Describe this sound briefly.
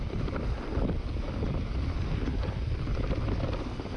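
Mountain bike ride heard from the rider's camera: wind rushing over the microphone, with the tyres rolling over a leaf-covered dirt trail and the bike rattling over bumps.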